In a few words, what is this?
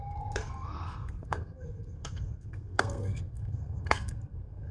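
spoon and bowl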